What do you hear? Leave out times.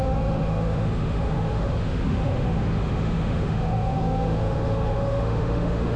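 Honda NT1100's parallel-twin engine running at highway speed under heavy wind rush.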